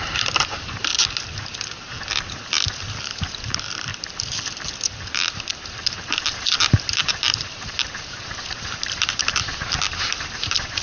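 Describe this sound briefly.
Water splashing and dripping as a magnet-fishing rope is hauled hand over hand out of the water, with a snagged cast net coming up on it. The splashes and crackles are irregular and sharp.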